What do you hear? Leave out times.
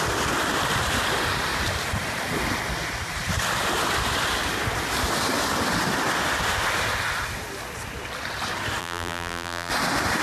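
Small waves breaking and washing up onto a sandy shore.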